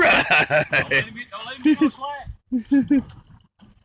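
Men talking and chuckling, with the voices trailing off near the end.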